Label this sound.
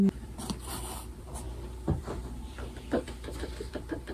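litter box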